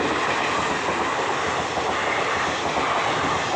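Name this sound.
train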